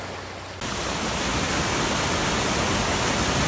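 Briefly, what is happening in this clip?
Floodwater rushing and churning down a walled river channel, the river in spate after heavy rain.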